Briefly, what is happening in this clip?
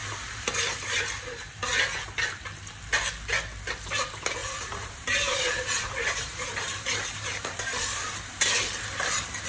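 A metal spatula stirring and scraping in a wok of garlic, oil and water.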